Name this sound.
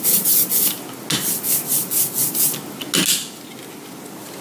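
printmaking tools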